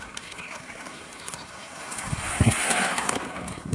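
Bicycle tyres crunching on a gravel path as a rider rolls up close and stops, swelling about two seconds in and loudest about three seconds in, with low thumps underneath.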